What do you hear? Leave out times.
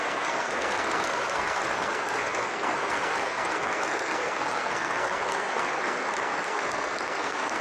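A large congregation applauding.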